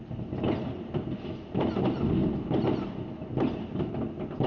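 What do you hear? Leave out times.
New Year's Eve fireworks going off all over a town: a steady rumble of distant bangs and crackling.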